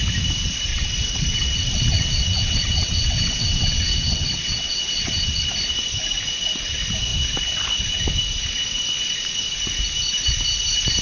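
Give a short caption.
Tropical forest insects calling: a steady high, shrill chorus of several constant tones with a fast pulsing call over it. Beneath it there is an uneven low rumble.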